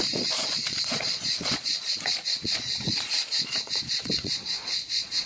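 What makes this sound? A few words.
cricket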